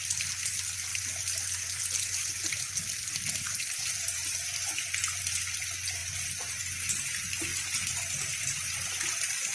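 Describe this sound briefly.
Heavy rain pouring down in a storm, a steady hiss with a low rumble beneath it for the first two-thirds.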